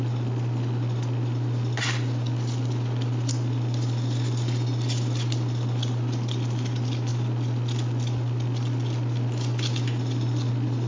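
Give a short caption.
Light crinkling and ticking of cardstock flower blossoms and leaves being handled and bent into place.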